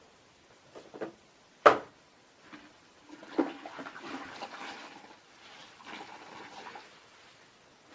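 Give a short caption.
Cloth wiping down a plastic rack, with soft rubbing and swishing and scattered clicks and knocks as it is handled.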